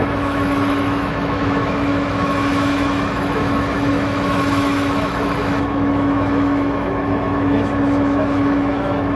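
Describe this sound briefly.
Steady engine drone, like running vehicles or a generator: several constant tones that hold throughout.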